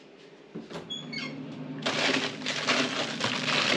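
Plastic bags of frozen food crinkling and rustling as a hand rummages through a freezer, loud and crackly from about two seconds in, after a few light clicks and a short squeak about a second in. A low steady hum runs under the crinkling.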